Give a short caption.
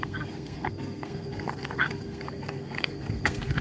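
Steady engine hum of an aquatic weed-harvester boat running.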